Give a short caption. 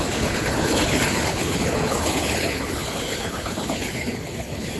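Freight train passing.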